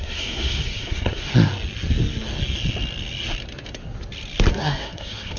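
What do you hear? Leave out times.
BMX bike riding on concrete: tyres rolling and the rear hub ticking, with several sharp knocks from the bike and its landings.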